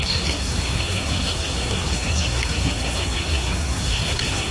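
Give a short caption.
Songbirds singing in woodland.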